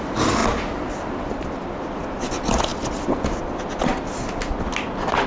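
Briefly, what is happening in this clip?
A knife slicing through packing tape on a cardboard carton, with scratchy scraping and rustling of the cardboard and a few sharp knocks against the box.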